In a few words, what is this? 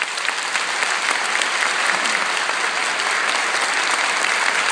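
applause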